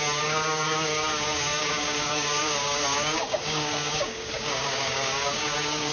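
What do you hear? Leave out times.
Random orbital sander with a dust-extraction hose sanding a car running board: a steady motor whine that wavers slightly in pitch as the pad is worked along the panel.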